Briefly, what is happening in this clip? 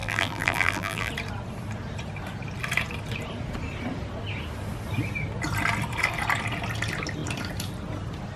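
50-50 coolant being poured from a jug into a Kawasaki Vulcan 900's coolant filler.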